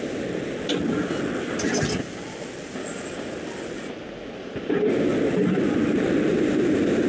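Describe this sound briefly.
Indistinct, muffled voices and background noise coming through a video call.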